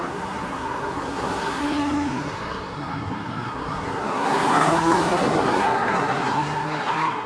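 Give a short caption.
Performance cars driven hard, an Audi S3 among them. First an engine revs up through the gears with quick shifts. After a sudden cut, cars rush past at speed several times, each pass swelling and fading away.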